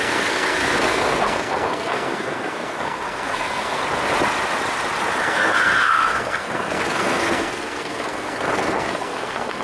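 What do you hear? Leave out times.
Go-kart running at race pace, heard onboard: a steady rush of wind and engine noise, with the engine's pitch rising and falling a few times.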